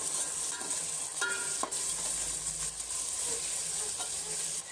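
Sliced onions frying in hot oil in a metal pot: a steady sizzle, with a spoon stirring and scraping against the pot, giving a few brief metallic clinks about one and a half seconds in.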